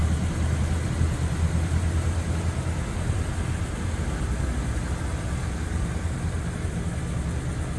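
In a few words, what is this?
car engine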